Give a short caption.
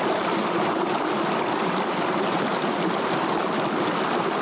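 Shallow mountain stream rushing and splashing in small cascades over boulders: a steady, unbroken sound of water.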